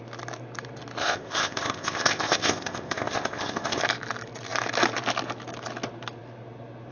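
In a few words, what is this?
plastic wrapper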